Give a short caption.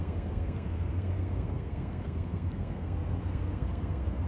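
Steady outdoor city ambience: a low rumble of street traffic with a few faint ticks.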